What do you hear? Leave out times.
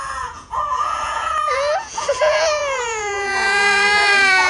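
Toddler crying.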